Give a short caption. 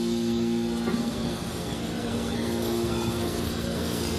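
Hydraulic scrap-metal baler's power unit running: electric motors and hydraulic pumps giving a steady mechanical drone with a humming tone that fades and comes back.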